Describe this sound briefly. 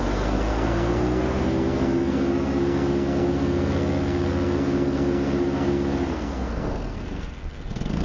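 Paramotor engine and propeller on the pilot's back.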